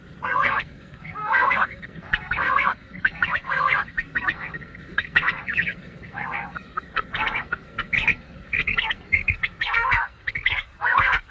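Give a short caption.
Quail calling: a long run of short, sharp calls given in quick clusters, over and over.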